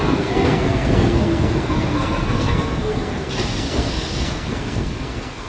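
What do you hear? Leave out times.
Staten Island Railway R44 subway train pulling into a station: rumble of steel wheels on rail, with a falling motor whine as it slows.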